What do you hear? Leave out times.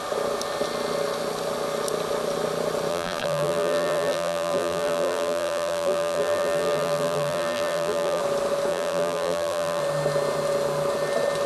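Scuba diver's exhaled bubbles from the regulator, heard underwater through the camera housing.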